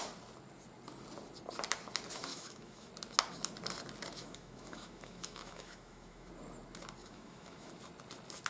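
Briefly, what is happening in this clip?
Folded sheets of 80 g/m² A4 office paper being creased and pressed by hand: faint rustling with many irregular sharp crackles.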